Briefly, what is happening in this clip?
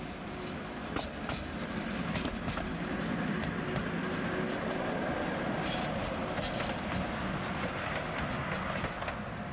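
Tatra tram passing close by on its track. Its wheels click over the rail joints, with a steady motor whine over the rumble.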